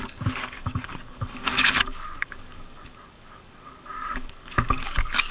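Branches and twigs scraping and rustling against the camera and gear in irregular bursts, loudest about a second in, with a quieter spell past the middle.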